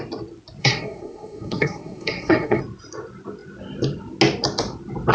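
Irregular small metallic clicks and taps as a ball bearing and the small metal parts of a spinning reel's gear housing are fitted by hand, with a quick run of clicks about four and a half seconds in.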